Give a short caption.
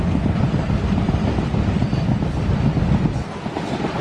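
Loaded BCNA covered freight wagons running past, their steel wheels clattering steadily over the rail joints in a continuous clickety-clack.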